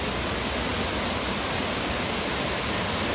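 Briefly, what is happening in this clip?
Steady, even rush of Burney Falls, a large waterfall pouring into its pool.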